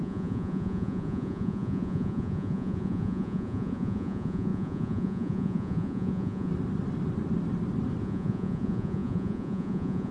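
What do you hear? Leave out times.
Steady low rumbling hum of machinery, unchanging throughout, like the drone of an air conditioner or a ship's engines.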